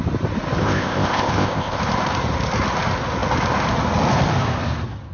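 A Class 67 diesel locomotive propelling a rake of coaches with a driving van trailer, passing close by, with a loud steady rush of wheels on rail and engine noise. It cuts off abruptly near the end.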